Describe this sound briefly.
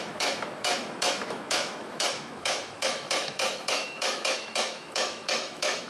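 Hand-cranked slab roller clicking in a steady rhythm as its wheel is turned to draw a canvas-covered clay slab through the rollers.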